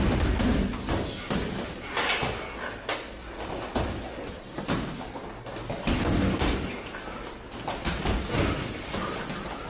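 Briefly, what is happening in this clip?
Boxing gloves thudding against gloves, headgear and a chest protector during sparring: irregular punches and flurries of thuds.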